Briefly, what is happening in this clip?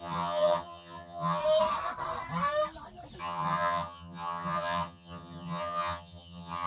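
Domestic white geese honking over and over, many short loud calls in quick succession.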